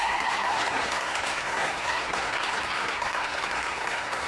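Crowd applauding steadily, with a held cheer from a few voices that fades out about a second in.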